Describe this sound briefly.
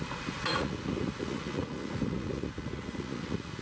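Hino J08E diesel engine running to drive the hydraulics while the Pac-Mac KB20H knuckle-boom grapple is swung and folded in from its manual control valves. The engine and hydraulic sound swells and eases as the boom moves.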